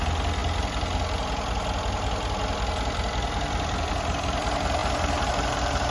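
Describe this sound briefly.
Mercedes-AMG G63's 5.5-litre twin-turbo V8 idling steadily with the hood open.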